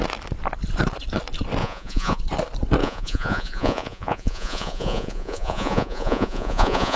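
Close-up crunching and chewing of a chunk of crumbly ice dipped in passion fruit pulp: a dense, irregular run of crisp crunches.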